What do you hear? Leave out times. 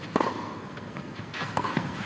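Tennis rally on a clay court.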